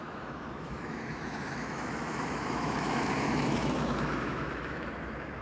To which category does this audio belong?
Soundscapes > Urban